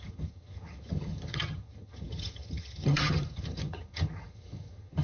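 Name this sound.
metal knocking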